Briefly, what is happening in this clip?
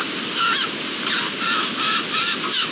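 Eurasian jays, a family with juveniles, giving short harsh calls again and again over a steady low background noise.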